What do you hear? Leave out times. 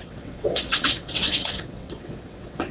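A scatter of short, faint crackles and crinkles, about six of them.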